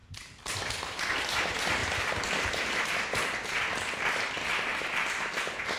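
A small audience applauding, starting under half a second in and tailing off near the end.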